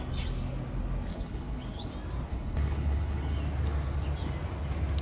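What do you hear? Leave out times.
Light clicks and taps of metal tongs handling whole baked trout.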